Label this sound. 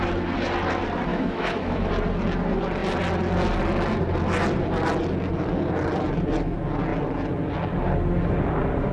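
jet engine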